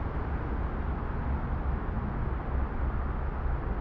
viadukt Vodole, Slovenia - under traffic
highway traffic from above, below long concrete viaduct
Malečnik, Slovenia, 16 August 2013